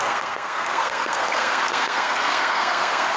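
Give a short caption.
Footsteps of a person jogging in running shoes and a dog trotting on wet asphalt, heard as many small irregular ticks over a steady rushing outdoor noise.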